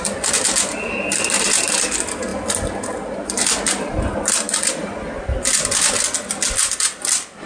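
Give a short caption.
A 3x3 speed cube being turned fast with one hand: bursts of rapid plastic clicking and clacking as the layers snap round, broken by short pauses.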